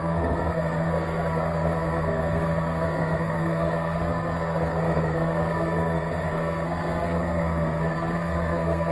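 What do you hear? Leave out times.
Blade 350QX quadcopter's electric motors and propellers whining steadily, heard close from its onboard camera, with small shifts in pitch as it manoeuvres.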